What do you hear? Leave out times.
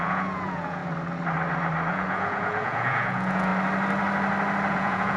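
Sound simulator in an RC model Tatra 130 truck playing a simulated air-cooled diesel V8 with howling cooling fans, heard from the model's own speaker.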